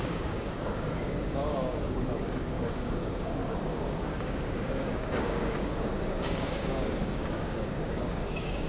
bangalor, karnataka, airport, custom hall
waiting in a row of passengers for passport and custom contraol at bangalor airport. a huge wide and high hall filled with voices of the traveller and the chirps of a group of small local birds
international ambiences and topographic field recordings
Karnataka, India